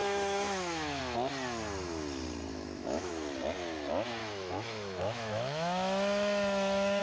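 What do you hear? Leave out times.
Gas chainsaw cutting into a log.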